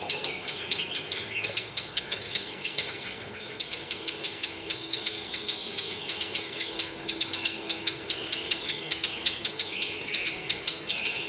Lac de la Liez - Dawn chorus
Dawn chorus recorded after a night in my tent, on the border of the lake.